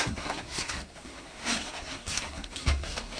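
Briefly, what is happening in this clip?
Cardboard box being worked off a tight-fitting studio monitor: irregular rubbing and scraping of cardboard with scattered knocks.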